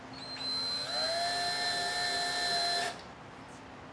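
Power drill driving a screw through a small metal hinge into a wooden box. The motor rises in pitch as it spins up, runs steadily for about two seconds, and cuts off suddenly.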